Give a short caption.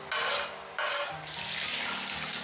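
Chopped green peppers tipped into a hot frying pan and stirred, sizzling in several loud surges.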